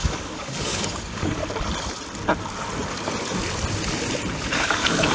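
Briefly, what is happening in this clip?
Wind buffeting the microphone over water splashing and sloshing around a paddled surfski at sea.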